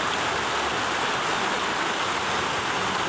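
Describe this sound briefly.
A steady rushing noise with a faint low steady hum underneath, starting and stopping abruptly.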